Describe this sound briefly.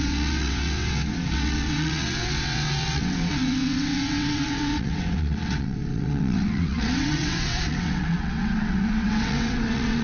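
Drift car's engine revving hard and dropping back over and over as it is driven through a drift, heard from inside the stripped cabin, with a steady hiss of tyre squeal throughout.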